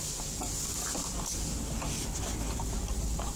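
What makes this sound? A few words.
vacuum cleaner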